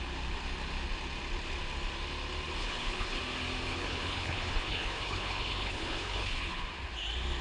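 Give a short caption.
Go-kart engine running at racing pace, rising and falling in pitch as the throttle comes on and off through the corners, over a constant deep rumble.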